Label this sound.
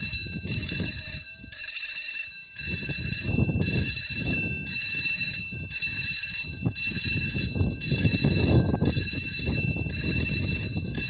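level crossing bell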